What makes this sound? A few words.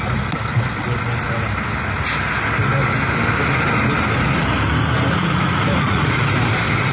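truck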